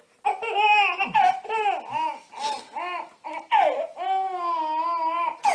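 A baby laughing in a run of short, high, rising-and-falling bursts, with one longer, wavering squeal near the middle.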